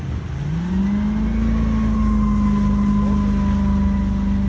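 Hummer H1 engine revving up sharply about half a second in, then held at steady high revs under load as the truck pushes through deep pond water with its wheels spinning and throwing spray.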